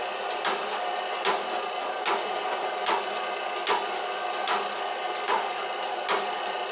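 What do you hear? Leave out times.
US301s pouch-handling machine running with 0.6 g salt pouches.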